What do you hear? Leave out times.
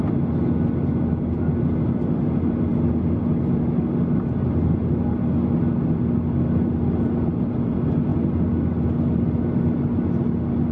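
Steady cabin noise inside a Boeing 737-800 in flight, heard from a seat over the wing: the rush of air and the drone of its CFM56-7B turbofans, with a steady low hum.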